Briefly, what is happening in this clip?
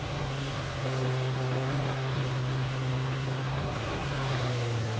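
ATV engine running at a steady, held throttle, its pitch dipping briefly a few times as the throttle eases and picks up again.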